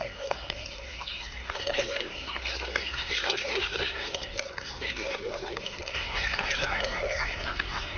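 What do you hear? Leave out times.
Nature ambience.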